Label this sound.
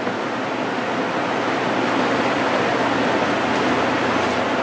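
noise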